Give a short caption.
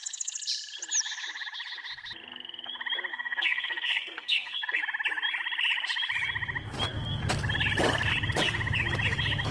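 Nature soundscape of repeated trilling calls, short chirps and scattered clicks.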